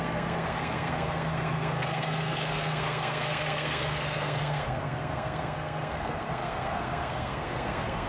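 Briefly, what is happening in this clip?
Jet engines of a four-engined Boeing 747 freighter landing and rolling out on the runway, a continuous loud engine noise that swells during the roll-out.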